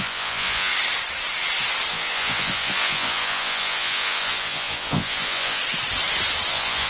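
Steady rushing hiss of wind across a camcorder microphone while skiing downhill, mixed with the skis sliding on snow. A short low thump comes about two-thirds of the way through.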